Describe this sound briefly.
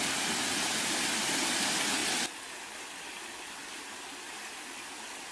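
Small waterfall splashing into a shallow rocky creek pool, a loud steady rush.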